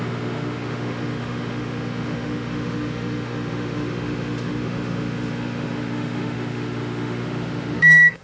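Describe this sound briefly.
Microwave oven running with a steady electrical hum.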